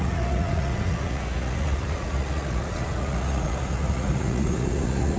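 Steady low drone of a small airplane's engine and propeller heard from inside the cabin while the plane taxis on the ground.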